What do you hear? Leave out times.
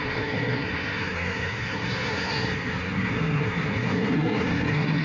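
Steady street traffic noise.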